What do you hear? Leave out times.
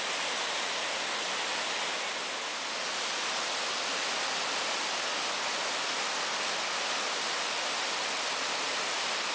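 Nugget Falls, the glacier-fed waterfall beside Mendenhall Glacier, heard close up at its base: a loud, steady rush of water pouring down the rock face and crashing into the pool.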